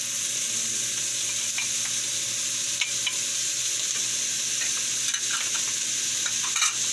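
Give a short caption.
Sliced pork lung and heart sizzling steadily in hot rendered pork fat in a wok as they are stirred with a wooden spatula, with a few clicks of the spatula against the pan.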